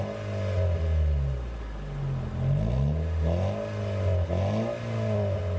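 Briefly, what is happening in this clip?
Honda Fit hybrid's four-cylinder engine revved through a freshly fitted Kakimoto Racing aftermarket muffler.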